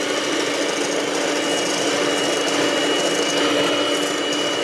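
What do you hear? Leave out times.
Electric hand mixer with a whisk attachment switching on and running steadily, whipping foamy egg whites with sugar in a stainless steel bowl.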